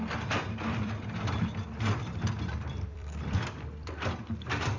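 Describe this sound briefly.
Komatsu PC200-8 hydraulic excavator digging in rocky soil: its steel bucket scraping and clattering against stones over the steady running of its six-cylinder diesel engine.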